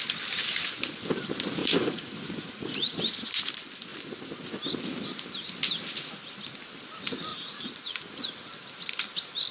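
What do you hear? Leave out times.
Wood fire burning in a pit dug into the ground, crackling with sharp, irregular pops.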